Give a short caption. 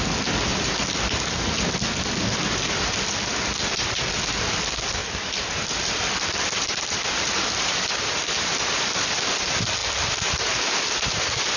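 Steady thunderstorm rain falling, with many sharp close drop hits on a surface.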